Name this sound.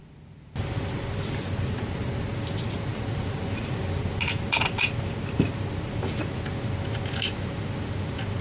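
bolt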